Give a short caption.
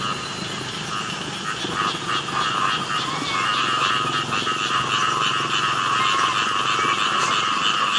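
A steady, finely pulsing chorus of small calling animals.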